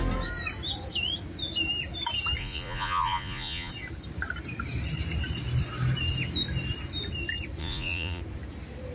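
Liquid trickling and dripping as it is poured from one glass into another, with a sharp click about two seconds in. Small birds chirp over it throughout.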